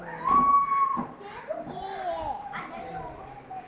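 A toddler's voice: one long, high held call about half a second in, the loudest part, followed by babbling sounds that rise and fall in pitch.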